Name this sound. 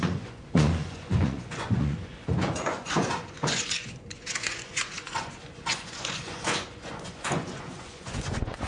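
thuds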